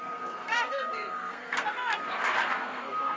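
An earthmover's reversing alarm sounding a steady, high beep about once a second, over people talking. A brief rush of noise comes about two and a half seconds in.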